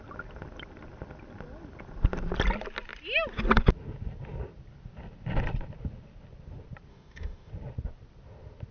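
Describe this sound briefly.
Muffled water sloshing and gurgling around a camera dipped into shallow water, broken by a few louder splashy bursts.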